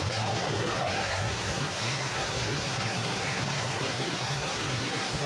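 Steady outdoor background hiss with faint distant voices.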